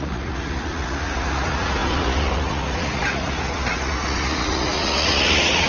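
Road traffic at a level crossing, the queued cars driving over as the barriers go up: a steady low rumble of engines and tyres that builds, with a louder car passing near the end.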